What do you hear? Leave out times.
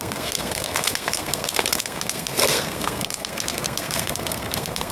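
Open wood campfire crackling with dense, irregular snaps and pops as fresh sticks are fed onto it.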